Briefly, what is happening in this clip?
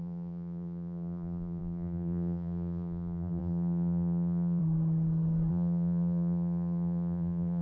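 Nissan R33 Skyline GT-R's RB26 twin-turbo straight-six, breathing through a Tomei titanium exhaust, pulling under light throttle on the move. Its engine note climbs slowly and grows louder.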